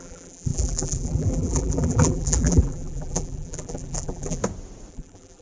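Rummaging in a refrigerator: a run of clicks, knocks and rustles as plastic crisper drawers and packaged food are handled. Two sharper knocks come a little over one and a half seconds in, about half a second apart, and the clicking dies away near the end.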